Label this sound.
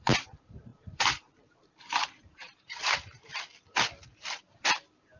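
drill team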